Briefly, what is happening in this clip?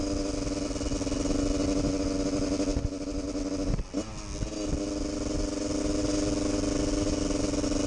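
Husqvarna 144 SMR supermoto's two-stroke engine running at steady revs under way.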